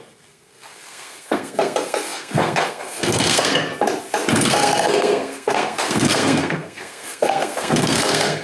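Vespa PK50 XL's 50cc two-stroke single-cylinder engine being kicked over again and again, about once a second, with the clank of the kickstart lever, turning over without catching. The owner puts the failure down to having no easy-start spray.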